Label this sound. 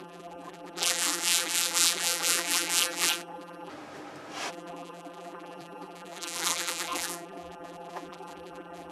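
paintbrush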